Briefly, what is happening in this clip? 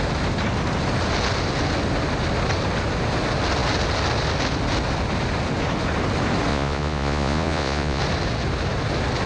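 Ducati XDiavel S's L-twin engine running at a steady cruise, with heavy wind noise on the microphone from riding at speed.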